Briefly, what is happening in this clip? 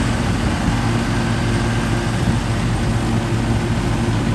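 Diesel skid-steer loader running as it carries a pallet.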